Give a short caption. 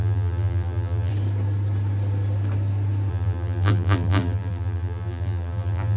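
A steady low mechanical hum, with a wooden spoon stirring thickening sauce in a pan.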